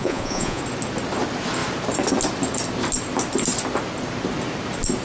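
Toy poodle puppy making small play noises, among scattered light clicks and taps, with one sharp knock about four and a half seconds in.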